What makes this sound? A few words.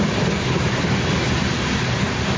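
freight train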